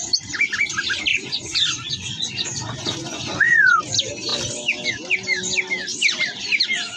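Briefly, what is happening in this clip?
Many caged songbirds chirping and whistling over one another in a dense, continuous chorus of short notes.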